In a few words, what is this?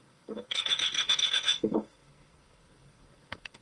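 metal filing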